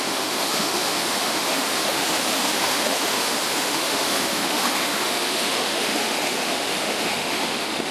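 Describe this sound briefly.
A river in spate after rain, rushing white water over rocks in a loud, steady torrent.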